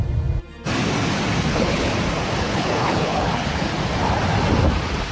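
Strong tornado wind blowing, a dense even rush of noise with gusts buffeting the microphone. It follows a low rumble that breaks off less than a second in.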